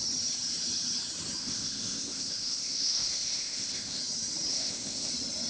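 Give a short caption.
Medical helicopter's turbine engine and main rotor running at lift-off power as it rises off the helipad and hovers: a loud, steady high-pitched turbine whine over the rotor's rush.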